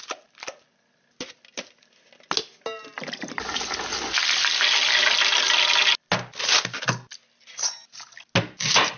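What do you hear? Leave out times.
Close-miked kitchen prep sounds in quick succession: sharp clicks, knocks and clinks of bowls and utensils handled over a wooden cutting board.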